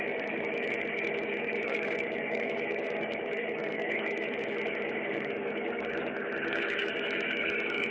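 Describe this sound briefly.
Ship's engine running at a steady cruise, a constant hum with even overtones under a wash of steady noise, heard on board while the vessel is underway.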